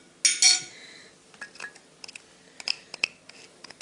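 Two ringing clinks of a glass cup, one at the very start and one about half a second in, then light clicks and scrapes as minced garlic is knocked and scraped out of a plastic garlic chopper.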